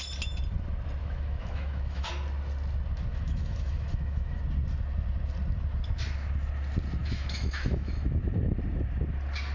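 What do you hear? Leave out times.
Heavy truck engine idling with a steady low hum, with scattered metallic clanks and knocks from tie-down chains being handled on the lowboy trailer.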